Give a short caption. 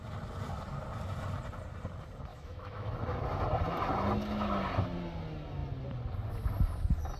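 A small MPV's engine pulls under load up a steep, rough gravel slope and grows louder as it approaches.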